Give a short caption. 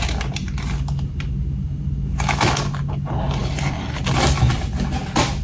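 Paper pastry bag crinkling and rustling in several short bursts as it is handled.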